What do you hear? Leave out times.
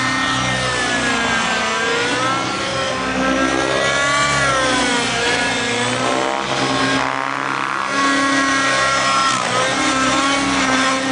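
Nitro-engined Raptor 90 RC helicopter flying 3D aerobatics: its engine and rotor whine, steady in level, with the pitch rising and falling again and again as the head speed and load change through the manoeuvres.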